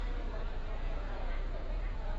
桃園客運總站, Taoyuan City - In the passenger station hall
In the passenger station hall, At the passenger terminal
Binaural recordings, Sony PCM D100+ Soundman OKM II